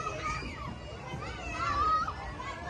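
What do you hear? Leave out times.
Children's high voices and squeals in a playground.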